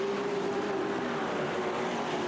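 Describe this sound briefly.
Engines of a pack of dirt-track stock race trucks running at racing speed: a loud, steady, dense engine noise with engine notes drifting a little up and down.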